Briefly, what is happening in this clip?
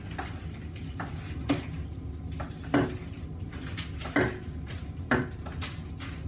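Knife work on a bone-in ham on a cutting board: a few scattered sharp knocks and taps of the knife and meat against the board, over a steady low hum.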